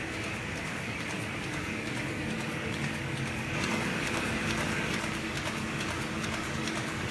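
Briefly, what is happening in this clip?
Sawmill machinery running steadily, a continuous mechanical drone with a faint low hum through it.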